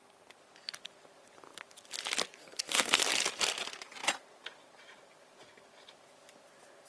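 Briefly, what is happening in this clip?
Small tube of super glue being handled and squeezed close up: a few light clicks and taps early on.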